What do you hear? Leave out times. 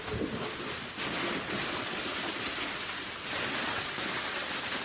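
Plastic bubble wrap crinkling and rustling as it is grabbed and pulled out of a cardboard box packed with foam peanuts, in uneven surges of handling.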